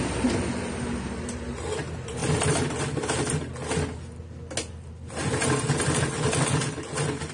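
Sewing machine stitching through vinyl upholstery material, running steadily for about five seconds, pausing briefly with a single click, then running again in a second burst that stops near the end.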